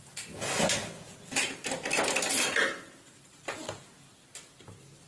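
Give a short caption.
A plastic AC/DC wall adapter being handled and worked with a flat-blade screwdriver: scattered small clicks and knocks.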